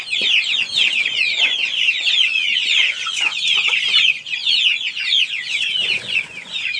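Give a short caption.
A brood of chicks peeping without pause, a dense chorus of rapid falling chirps, with hens clucking now and then.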